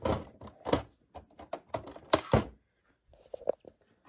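Hard plastic clicks and knocks of a Playmobil toy van being handled and its opening parts worked, in an irregular string. The loudest knocks come about a second in and twice around two and a half seconds in.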